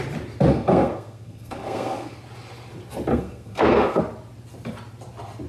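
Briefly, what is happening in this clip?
Calibration blocks being handled on a press.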